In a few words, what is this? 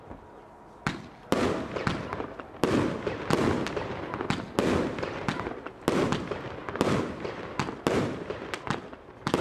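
firework cake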